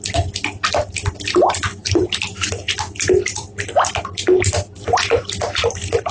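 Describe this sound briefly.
Shallow bathwater splashing and lapping in quick, irregular strokes as a savannah monitor lizard moves its legs and tail about in a bathtub, trying to climb out.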